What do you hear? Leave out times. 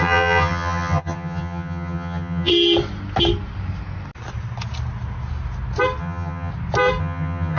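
Horns of a string of different cars, including a Hyundai and an older Ford, honked one after another. Each has its own pitch: mostly short taps and double beeps.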